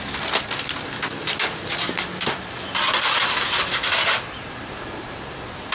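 Thin steel wire ticking and scraping against a roll of wire-mesh hardware cloth as it is handled. Scattered light clicks in the first couple of seconds, a rougher scrape about three seconds in, and another brief scrape at the end.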